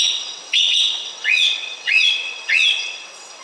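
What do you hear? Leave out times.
Birds chirping.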